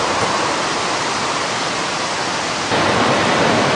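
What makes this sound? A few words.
stream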